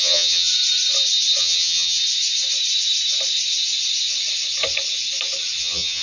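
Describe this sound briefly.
A dense, steady, high-pitched chorus of insects buzzing, with scattered light knocks and clicks of bamboo being handled.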